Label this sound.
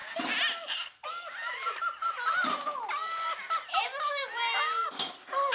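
laughter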